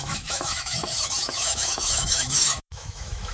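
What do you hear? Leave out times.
A steel knife blade being sharpened by hand.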